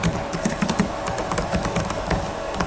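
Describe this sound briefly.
Chuwi GemiBook Plus laptop keyboard being typed on: fairly quiet, irregular key clicks.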